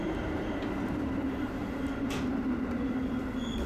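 JR 211 series electric train running along the track, heard from behind the driver's cab: a steady rumble and hum with a low tone that slowly falls in pitch, and one sharp click a little over two seconds in.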